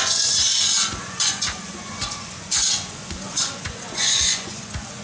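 Leftover spice marinade being scraped off a metal plate into a cooking pot: repeated rasping scrapes with a few light clinks of metal on metal.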